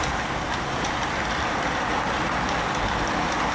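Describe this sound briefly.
HO scale model freight train rolling past on its track: a steady rolling rush of small wheels on the rails.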